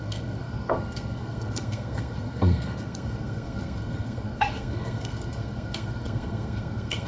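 Food and shrimp skewers being handled and moved around on a plate: a few scattered faint clicks and knocks, about four in all, over a low steady hum.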